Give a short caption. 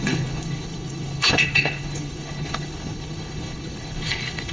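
A few light metal clinks from a large aluminium pot lid being handled.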